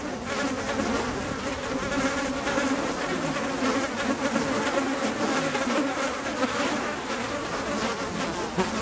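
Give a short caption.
Bees swarming around their hive in an agitated, angry state: a dense, continuous buzzing of many overlapping wingbeat drones at slightly different pitches, steady throughout.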